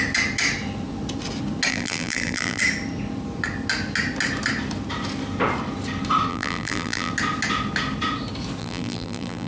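Amazon parrot making runs of sharp clicks, four bursts of several quick taps each, while it plays and mouths at a hand.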